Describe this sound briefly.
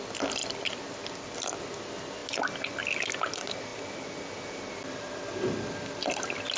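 Milk poured into flour in a stainless-steel mixing bowl for pancake batter: soft wet pouring with scattered light clicks and taps of the jug and utensil against the metal bowl, coming in small clusters.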